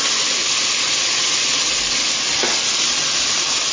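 Diced onions sizzling steadily as they fry in oil in a pot while red dendê palm oil is poured in, with one light tap about two and a half seconds in.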